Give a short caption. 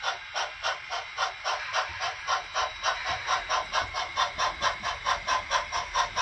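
Sound-equipped On30 model steam locomotive chuffing over a steady hiss as it pulls away.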